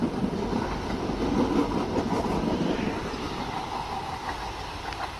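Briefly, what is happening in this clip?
Tyne and Wear Metrocar electric train passing close along the platform.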